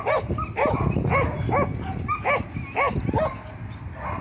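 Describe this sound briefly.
An Old English sheepdog barking over and over while it works sheep.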